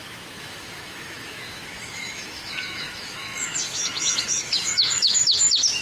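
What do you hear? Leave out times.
Small songbirds singing.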